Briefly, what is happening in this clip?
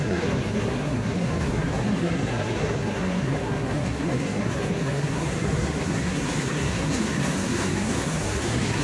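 A mixed freight train's cars rolling past on the near track: a steady, loud rumble of steel wheels on the rails that holds even throughout.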